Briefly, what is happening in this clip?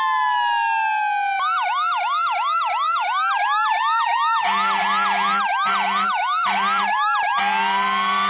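Fire truck siren wailing.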